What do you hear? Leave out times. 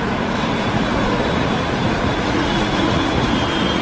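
Steady background noise, a constant rumble and hiss with a few faint passing tones.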